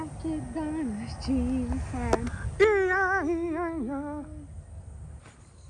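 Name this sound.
human voice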